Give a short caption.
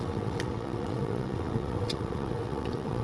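Steady low kitchen hum, with a few faint light ticks as bay leaves and star anise are dropped by hand into a cast-iron casserole of broth.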